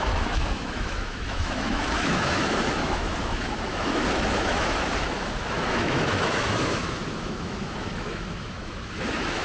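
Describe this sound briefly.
Small waves washing over the shallows.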